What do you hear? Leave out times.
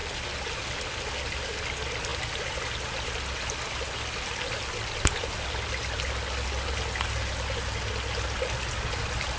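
Steady running, trickling water in a rock-lined pond, with a few short sharp ticks scattered through.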